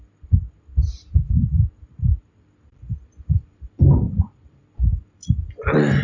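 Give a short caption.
A run of low, dull thumps at irregular intervals.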